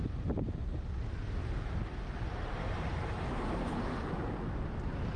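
Tractor engines running in a low, steady rumble as a convoy of tractors comes along the road, the noise swelling a little past the middle.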